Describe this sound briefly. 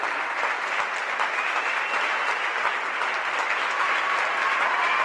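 Audience applauding steadily in a theatre auditorium, with a few short pitched calls rising above the clapping.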